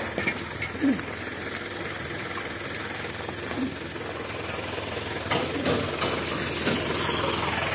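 A truck engine running at idle, a steady low hum, with a few short sharp knocks and clicks near the start and again about five and a half seconds in.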